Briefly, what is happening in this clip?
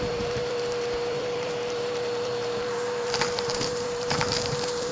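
Upright vacuum cleaner running with a steady motor whine while sucking up a thick, clunky debris mix, the pieces crackling and clattering through it.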